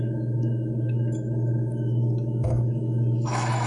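A steady low electrical hum, with a single knock about two and a half seconds in and a short burst of hiss near the end.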